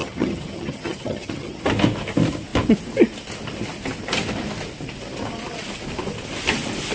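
Goats feeding on fresh Napier grass: leaves rustling and stalks snapping as they tug and chew, with a cluster of louder snaps and knocks about halfway through.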